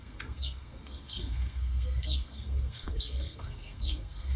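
A small bird chirping: short, high chirps repeated roughly once a second, over a low rumble on the microphone.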